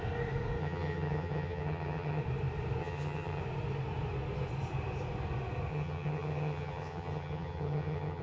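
Dubai Metro train running, heard from inside the car: a steady rumble with a motor whine, whose pitch falls near the end.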